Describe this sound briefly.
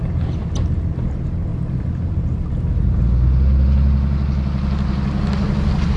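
Engine running steadily, with wind buffeting the microphone.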